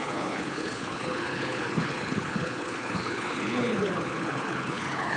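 Steady road and traffic noise heard while moving along a street, with a few muffled, unintelligible bits of voice about three and a half seconds in.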